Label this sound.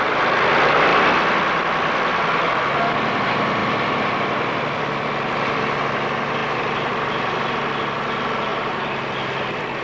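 truck engine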